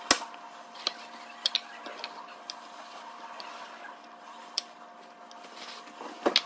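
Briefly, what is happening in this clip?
Glass food-storage containers and their bamboo lids clinking, tapping and knocking on a kitchen countertop as fruit is packed into them.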